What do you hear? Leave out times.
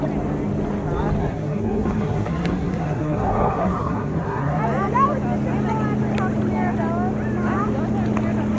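A steady low engine hum drones on, with faint distant voices over lapping water.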